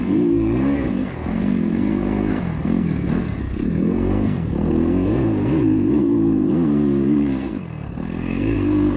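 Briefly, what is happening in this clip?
2021 Kawasaki KX250 dirt bike's single-cylinder four-stroke engine revving hard on the move, the pitch climbing and falling again and again through the gears, with brief backing off of the throttle a few times.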